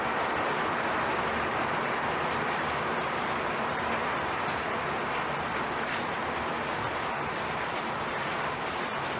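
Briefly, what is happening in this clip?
A steady, even hiss like rain, holding the same level throughout.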